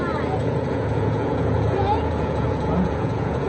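Indistinct voices in the background, in short fragments, over a steady low hum that swells slightly in the middle.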